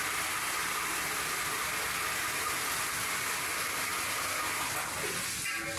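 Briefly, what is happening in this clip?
Core drill running and cutting through a panel roof: a steady, loud hissing grind with a faint motor hum underneath.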